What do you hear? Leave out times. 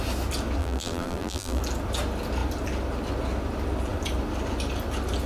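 Close-miked eating of jjamppong noodles: wet chewing and slurping with scattered sharp clicks, over a low steady hum.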